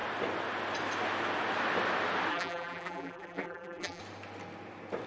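ATM-320L automatic liquid sachet packing machine running, with a steady low hum. A rushing noise swells over the first two seconds or so and fades, then short light mechanical clicks come a few at a time.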